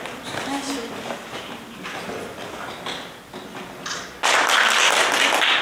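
Low room murmur with faint voices, then a sudden burst of clapping by a group of people about four seconds in, the loudest sound here.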